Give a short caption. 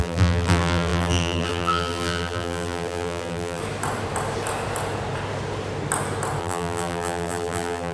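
Celluloid-type table tennis ball clicking on rackets and table during a rally.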